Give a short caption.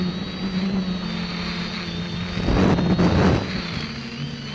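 X550AIOP quadcopter's electric motors and propellers droning, the pitch rising and falling as the throttle changes, with a steady high whine above.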